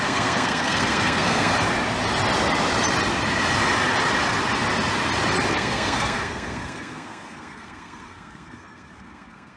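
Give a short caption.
Freight train horn.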